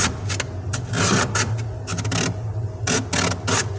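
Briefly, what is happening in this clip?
Metal spoon scraping fresh, fluffy frost off the inside wall of a freezer compartment in short, irregular strokes with brief pauses, over a faint steady low hum.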